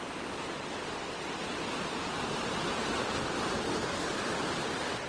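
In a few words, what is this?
ocean waves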